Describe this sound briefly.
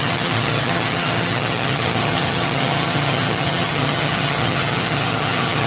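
Greenhouse unit heaters' 1-horsepower blower motors and fans running with a steady electric hum, loaded onto the backup generator.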